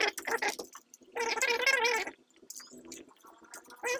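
Gloved hands working wires with pliers at a plastic junction box: scattered clicks and rustles. About one and a half seconds in, a voiced sound lasting about a second, wavering in pitch, is the loudest thing.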